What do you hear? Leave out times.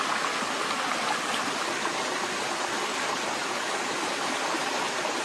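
Shallow rocky stream running steadily, water rushing and trickling over stones.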